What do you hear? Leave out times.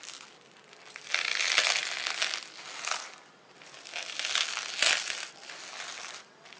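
Pink foam-bead slime (floam) being pressed and squeezed by hand, the tiny polystyrene beads crackling and popping.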